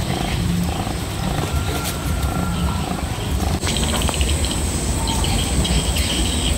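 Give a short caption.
Outdoor rural ambience.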